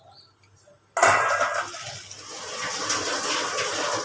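Kitchen tap running into a stainless steel sink, starting suddenly about a second in after near silence.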